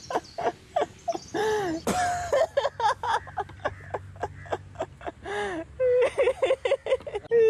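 A man laughing hard, a rapid run of voiced "ha" bursts that keeps going with a few longer breaths and cries of laughter.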